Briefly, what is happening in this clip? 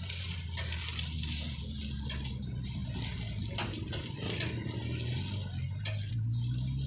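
Egg-coated kabab patty sizzling in oil on a hot flat iron griddle, with a steel spatula clinking and scraping on the plate.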